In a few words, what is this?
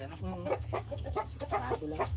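rooster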